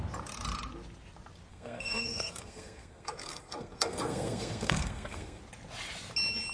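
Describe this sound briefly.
Socket ratchet clicking in bursts as it runs nuts down onto the studs of a trailer disc-brake caliper mounting bracket.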